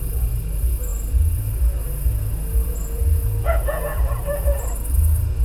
Tusimpe, Binga, Zimbabwe - Binga Saturday night...
...night sounds and voices from at least two bars in the neighbourhoods…. Night birds and insects and Binga’s dogs tuning in...